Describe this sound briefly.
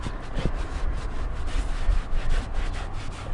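Rag scrubbing back and forth on an EPDM rubber roof membrane in quick, repeated strokes, wiping the seam clean with solvent before a repair.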